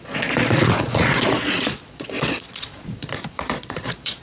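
Packing tape on a cardboard box being slit open: a rasping stretch for about the first two seconds, then scattered scrapes and taps on the cardboard.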